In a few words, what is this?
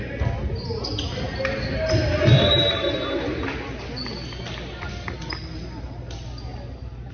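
volleyball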